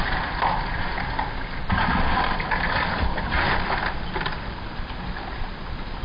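A few irregular crunching footsteps on rubble and dry leaf litter, the loudest about one and a half seconds in, over a low rumble.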